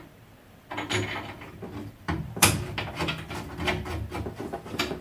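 Scattered small clicks, taps and rustling of hands handling new seals and pipe fittings inside a combi boiler's casing, starting about half a second in, with one sharper click near the middle.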